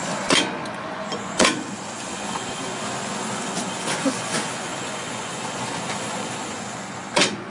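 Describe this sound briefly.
Kone bridge crane's drive motor at the far end running quietly in forward and reverse, a steady low whir.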